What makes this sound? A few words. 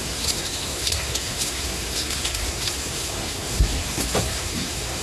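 eggshell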